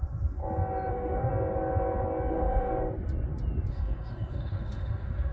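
Air horn of a GE ES44AC diesel locomotive leading a freight train, sounding one long steady chord of about two and a half seconds from about half a second in, over a low rumble.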